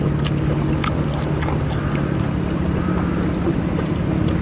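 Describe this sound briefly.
Eating at a table: scattered sharp clicks and a few short ringing clinks of a metal spoon against a bowl and glass, with mouth and chewing sounds, over a steady low hum.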